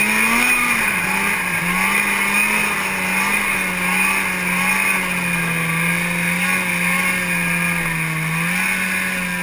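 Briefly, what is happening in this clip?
Snowmobile engine running at low speed with small throttle changes.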